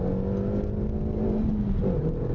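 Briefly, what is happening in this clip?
Renaultsport Mégane 275 Trophy's 2.0-litre turbocharged four-cylinder heard from inside the cabin under way, its pitch slowly rising.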